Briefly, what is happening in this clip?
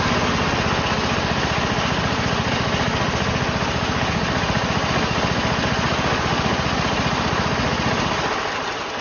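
John Deere L100 lawn tractor's Briggs & Stratton engine running steadily.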